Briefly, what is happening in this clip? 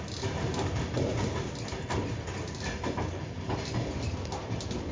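Trains running side by side, heard from inside a passenger carriage: a steady low rumble of wheels on rails, with many short wheel clicks over rail joints and two sharper knocks near the two-thirds mark.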